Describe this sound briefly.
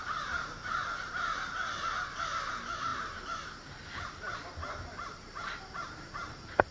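A crow cawing faintly.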